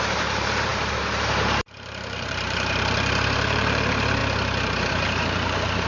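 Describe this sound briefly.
Sonalika tractor's diesel engine running steadily under load as it pulls a rotavator on cage wheels.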